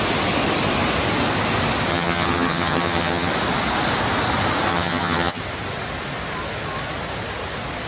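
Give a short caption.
A rocky mountain creek rushing and cascading white over boulders: a steady, full rush of water.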